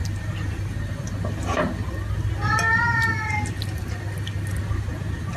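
A cat meows once, a single drawn-out call of about a second, just past the middle. Shortly before it comes a single knock of the wooden serving spoon against the porcelain plate, over a steady low hum.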